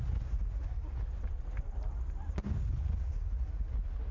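Large aerial firework shells bursting overhead: a heavy, continuous deep rumble of booms and their echoes, with one sharp crack about two and a half seconds in.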